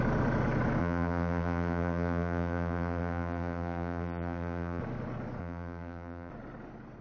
Murano, Venezia, Italie - Working on boat
Men working on a boat in Murano, Zoom H6
21 October, 14:18